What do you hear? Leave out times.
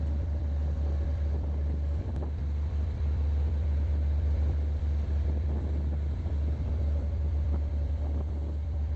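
Fishing boat's engine running steadily at sea, a deep drone with a fainter, higher steady hum.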